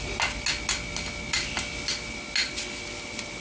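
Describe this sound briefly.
Minced garlic frying in a little hot vegetable oil in a nonstick skillet: scattered pops and crackles.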